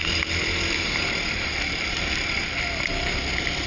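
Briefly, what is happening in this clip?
Ice go-kart engine running hard, heard from onboard, its pitch rising and falling as the throttle comes on and off through the corners. A heavy low rumble of wind on the microphone comes and goes, with scattered sharp ticks and knocks.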